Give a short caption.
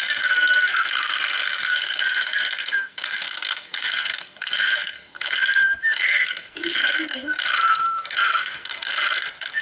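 Battery-operated plastic Doraemon dancing toy running, its gearbox whirring and rattling in short stop-start bursts with a high wavering motor whine.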